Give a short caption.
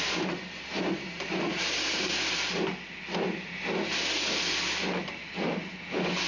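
Steam locomotive working.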